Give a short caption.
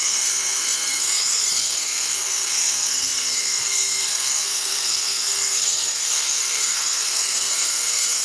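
Angle grinder with a cutoff wheel cutting through shopping-cart metal tubing: a harsh, loud grinding hiss.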